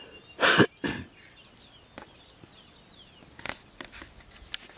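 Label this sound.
tinamou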